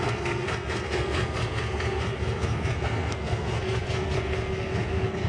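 Diesel locomotive passing close by at speed: a loud, steady engine rumble with a drone and a fast, even pulsing beat.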